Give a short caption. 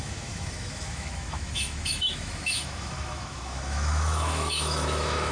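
Road traffic: car engines running as vehicles pass close by.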